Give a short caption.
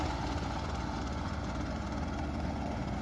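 Power tiller (two-wheel walking tractor) engine running steadily as the machine churns through a flooded, muddy paddy field on cage wheels.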